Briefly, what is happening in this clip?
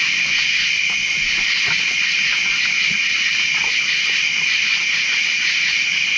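Night insects, crickets or katydids, in a steady shrill chorus.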